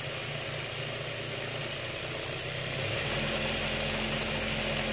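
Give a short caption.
Juki DDL-8700-H industrial sewing machine running steadily under the pedal, driving its bobbin winder as thread winds onto the bobbin.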